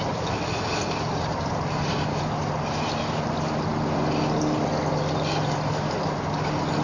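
A steady low hum runs throughout, with faint, scattered high chirps from small birds in an aviary over it. There is a brief knock near the end.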